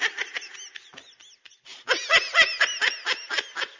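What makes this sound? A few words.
laughter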